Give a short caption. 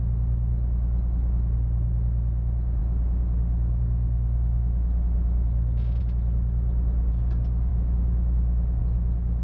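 A spits barge's diesel engine running steadily under way, a deep, even drone.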